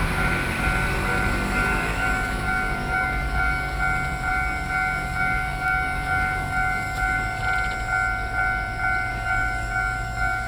Xuejin Rd., Wujie Township - At railroad crossing
In front of the railroad crossing, Traffic Sound
Sony PCM D50+ Soundman OKM II